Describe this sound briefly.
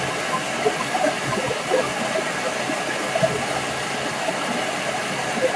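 Thermomix TM6 running at speed 7 to mix cake batter, making a steady rushing noise with no change in pitch.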